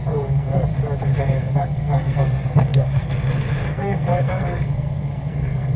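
A 2011 Subaru WRX's turbocharged flat-four engine idling steadily, heard from inside the car, with voices talking over it. A single short knock comes about two and a half seconds in.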